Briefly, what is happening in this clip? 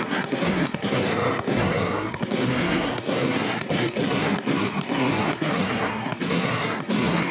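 Aerial fireworks going off in a dense, near-continuous barrage of bangs and crackle.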